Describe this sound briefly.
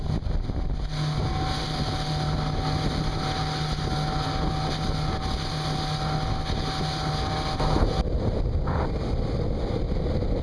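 Suzuki 175 outboard motor running steadily as the Pro-Line 20 Sport goes under way, a constant engine hum under heavy wind noise on the microphone and water rushing along the hull.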